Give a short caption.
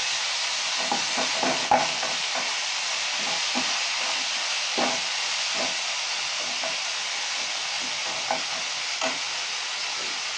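Sliced onions and capsicum sizzling in hot oil in a pan, with a steady hiss. A spoon stirring them knocks against the pan now and then.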